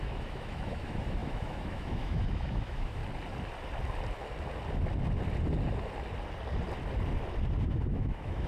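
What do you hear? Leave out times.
Water splashing and sloshing as a Belgian Tervuren shepherd dog and the camera carrier move through shallow floodwater, with uneven wind rumble on the microphone.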